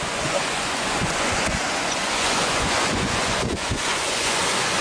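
Ocean surf breaking and washing over shore rocks, a steady rush of water, with wind buffeting the microphone in irregular low gusts.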